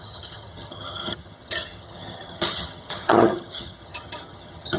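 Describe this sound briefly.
Scattered sharp clinks, taps and light scrapes of a metal square being set against a steel-tube swingarm and handled while it is marked out.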